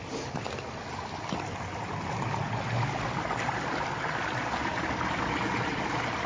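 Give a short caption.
A small creek trickling and gurgling over rocks and ice, a steady rush of running water.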